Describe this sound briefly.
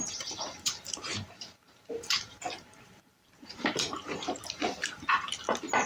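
A person chewing food close to the microphone.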